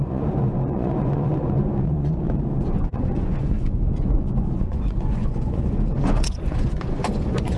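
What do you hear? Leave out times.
A car leaving the road and running over rough ground and through dry brush: a loud rumble and rattle inside the cabin.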